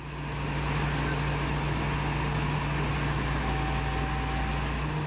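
Truck engine running steadily to power the truck's hydraulic grapple crane as it lowers a log; a steady low hum that fades in over the first second.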